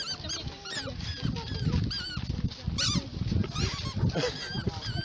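Many short, high-pitched squeaky calls that bend up and down in pitch, following one another in quick succession and thickest about four seconds in, over a low rumble of a group moving about.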